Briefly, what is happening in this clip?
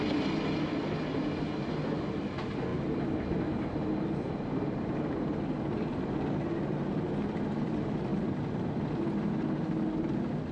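B&M inverted roller coaster train climbing the lift hill with a steady mechanical rumble.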